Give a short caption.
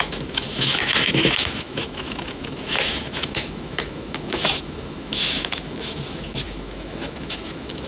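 Origami paper being folded by hand: irregular crisp rustling and crinkling, with short sharp clicks as the creases are pressed down.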